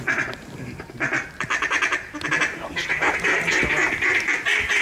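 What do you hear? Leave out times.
Duck call blown by a hunter: several short runs of fast quacking.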